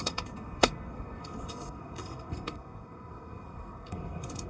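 Light clicks and taps of a trolling motor's plastic head housing and its wiring being handled and fitted together, with one sharper click about a second in, over a low steady rumble.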